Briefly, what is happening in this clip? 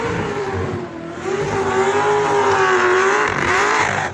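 Supercharged VF Holden Commodore doing a burnout. The engine is held at high revs, surging and dropping again and again, while the rear tyres spin and screech on the bitumen.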